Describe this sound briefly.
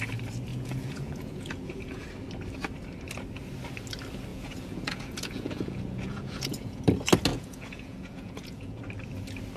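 Eating sounds: chewing.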